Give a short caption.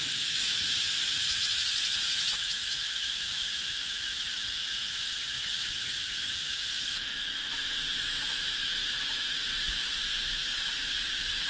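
Steady, unbroken chorus of insects, dense and high-pitched.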